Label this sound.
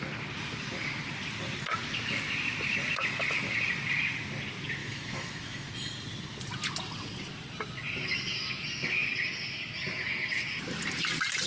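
water splashing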